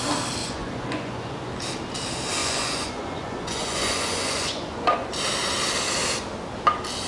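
Aerosol can of engine assembly paste spraying in about five short hisses, each lasting about a second, with brief pauses and a few small clicks between them.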